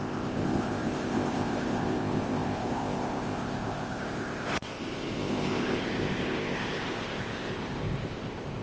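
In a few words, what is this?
ocean waves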